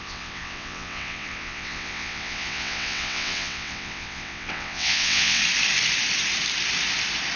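Risense tunnel car wash machine running, a steady rushing noise that turns louder and hissier about four and a half seconds in.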